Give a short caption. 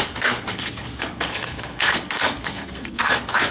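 Tarot cards being shuffled by hand: a run of quick, uneven slaps and clicks of card on card, coming in clusters with short pauses.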